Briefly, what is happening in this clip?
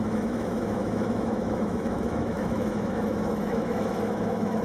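Sikorsky S-61N rescue helicopter lifting off and climbing away: its twin turbines and rotor running steadily at high power, loud throughout.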